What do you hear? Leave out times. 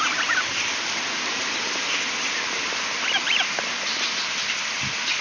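Canada goose goslings peeping.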